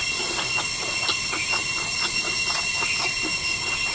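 A man chewing a mouthful of rice and egg close to the microphone, with short wet mouth clicks about three times a second. A steady high-pitched whine runs underneath.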